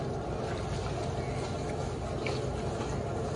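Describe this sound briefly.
Wet, soapy fabric being rubbed and squeezed by hand in a sink, with a few faint squishes, over a steady low rumble.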